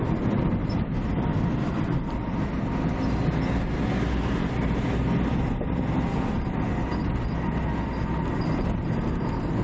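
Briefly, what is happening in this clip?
Steady engine and road noise heard from inside a moving vehicle as it drives through city streets, mostly low and unbroken.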